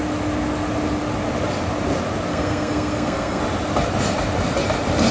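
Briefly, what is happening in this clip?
Indian Railways passenger train running past.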